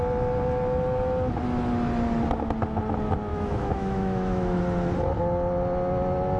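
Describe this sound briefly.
Kawasaki ZX-10R's inline-four engine running under way.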